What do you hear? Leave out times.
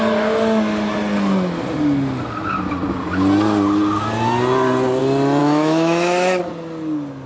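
Car engines on an autocross cone course, revving up and dropping back again and again as the cars accelerate and lift between cones. Tires squeal several times in the hard turns.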